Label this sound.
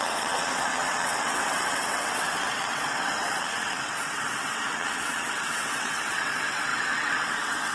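machine noise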